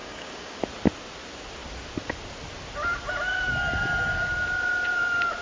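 A rooster crowing once, starting about two and a half seconds in: a short rising opening, then one long held note of nearly three seconds that cuts off sharply. A few faint clicks come before it.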